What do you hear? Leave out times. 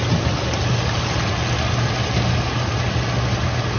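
Steady stovetop noise from a gas range: a pot of pasta boiling and a skillet of mushrooms and tomatoes in garlic oil and broth simmering, over a low steady hum.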